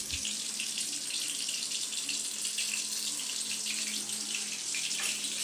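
Water running steadily from a tap, a continuous hiss.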